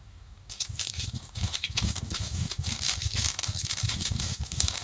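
A small plastic condiment sachet from a sushi platter being crinkled and torn open by hand: dense crackling rustle starting about half a second in, with a sharper tearing crackle near the end.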